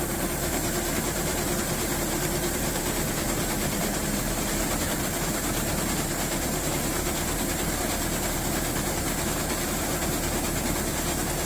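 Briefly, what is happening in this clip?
Rice combine harvester running steadily as its unloading auger conveys threshed paddy rice out through the spout: a constant machine noise with a steady hum.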